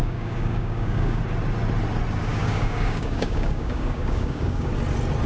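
Volkswagen Beetle driving along at steady speed: a constant low engine drone mixed with road and wind noise through an open window.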